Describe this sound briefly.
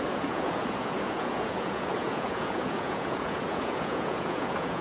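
Creek water rushing steadily over rocks, with a few light knocks now and then.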